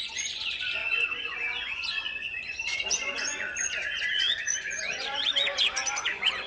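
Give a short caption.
Caged white-rumped shamas (murai batu) singing a continuous, varied stream of rapid whistles and chattering notes, with many songs overlapping.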